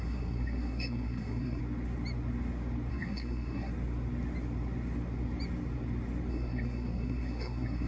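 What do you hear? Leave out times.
A steady low mechanical hum runs throughout.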